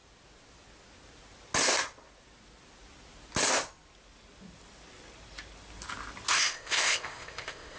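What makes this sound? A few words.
air pistol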